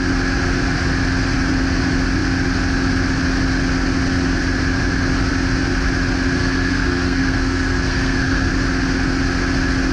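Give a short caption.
Light aircraft's propeller engine running steadily in cruise, a constant loud drone with a steady low hum and a higher whine over it.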